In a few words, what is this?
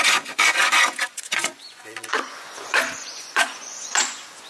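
bamboo splitting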